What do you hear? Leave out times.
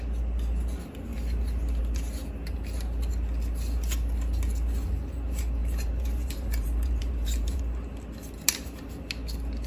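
Plastic parts and ratchet joints of a Megatron transforming robot figure clicking and rubbing as they are folded and turned by hand, over a steady low hum.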